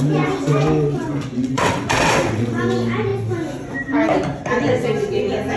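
Glass plates clinking on a kitchen counter: two sharp clinks close together about two seconds in.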